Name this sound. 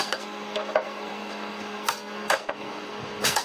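chisel and mallet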